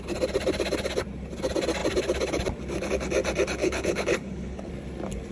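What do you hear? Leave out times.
A rotary tool's small abrasive disc runs against the metal of a pocket knife with a steady hum and hiss.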